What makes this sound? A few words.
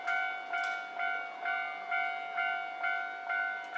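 level crossing bell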